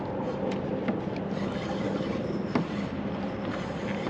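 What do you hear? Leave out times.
Spinning reel being wound in against a hooked fish, with a steady whirr under water lapping at a kayak hull. A few sharp knocks are scattered through it.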